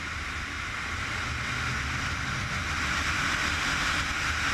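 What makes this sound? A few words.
motorcycle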